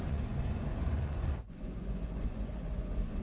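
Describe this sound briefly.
Fishing boat's engine running steadily, a low drone under a hiss of sea and wind.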